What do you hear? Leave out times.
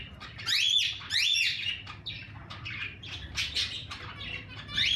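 Mixed aviary birds (budgerigars, cockatiels and zebra finches) chirping and chattering without a break.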